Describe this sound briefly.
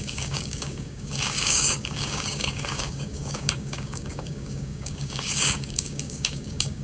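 Hands squeezing and crushing loose powdered gym chalk and cornstarch.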